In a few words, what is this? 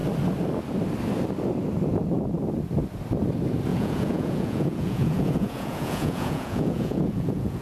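wind and surf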